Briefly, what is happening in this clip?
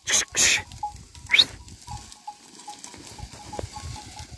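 Sheep grazing in tall, dry standing wheat.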